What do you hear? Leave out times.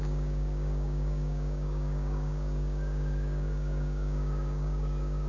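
Steady electrical hum, low and even, running throughout.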